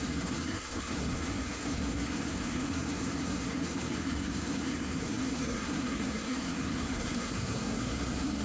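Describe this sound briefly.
Cummins 6.7-litre inline-six turbo diesel in a Freightliner M2 truck starting up.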